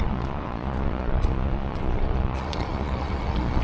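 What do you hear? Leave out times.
Steady low rumble of wind and rolling noise while riding a BMX bike, with road traffic around.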